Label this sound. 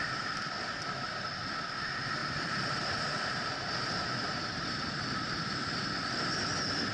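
skiing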